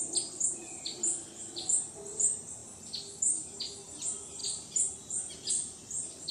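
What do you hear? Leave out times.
Costa Rican rainforest dawn chorus.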